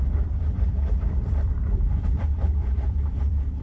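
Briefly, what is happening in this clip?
Vehicle driving slowly on a dirt road, heard from inside the cab.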